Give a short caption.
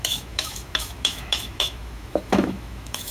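Silverware utensil scraping and tapping against a cup as wet plaster of Paris is scraped out into the mold box.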